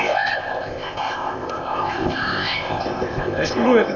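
Voices calling out and chattering in a reverberant school gym during a basketball game, with a few sharp knocks of a basketball bouncing on the hardwood floor.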